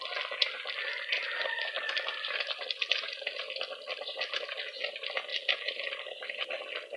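Pot of chicken afritada stew simmering, bubbling with a dense patter of small pops and crackles.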